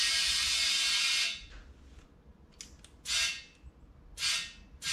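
Compressed air hissing from an air-hose inflator chuck held on the valve of a flat minibike tire: one long blast that stops about one and a half seconds in, then four short bursts.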